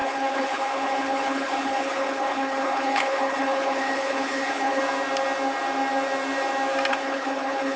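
A steady electric motor hum at a fixed pitch, with a few light metal clicks from a swaging tool being turned on copper pipe.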